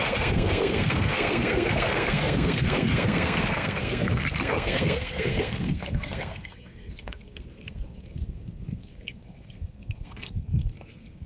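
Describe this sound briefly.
Water splashing and pouring out through the mesh of a bamboo-framed hand net as it is lifted from shallow water.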